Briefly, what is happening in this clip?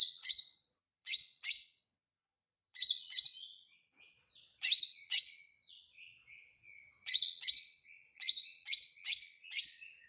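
Caged male green leafbird (cucak ijo) singing: loud, sharp high notes in quick clusters of two or three, interleaved with softer, lower twittering runs.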